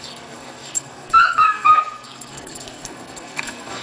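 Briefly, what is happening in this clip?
Five-week-old Siberian husky puppies whimpering and yipping.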